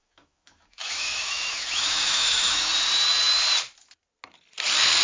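Cordless drill boring dowel holes into the end of a wooden board through a self-centering doweling jig, its bit set with a depth stop. It starts about a second in, its whine steps up in pitch, and it stops just before four seconds. About a second later it starts again and runs on.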